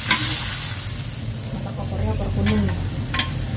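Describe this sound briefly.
Metal spatula scraping and stirring a thick yellow mixture in a steel wok over a wood fire, the mixture sizzling as it fries, with repeated sharp scrapes of metal on the pan.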